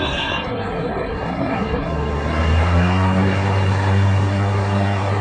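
Heavy diesel engine of a Kalmar log stacker revving up about one and a half seconds in under load, then holding a steady low drone.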